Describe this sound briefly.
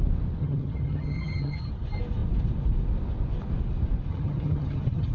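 Narrow-gauge Double Fairlie steam locomotive and its coaches rumbling past close by, the wheels clicking over the rail joints more and more as the train draws level.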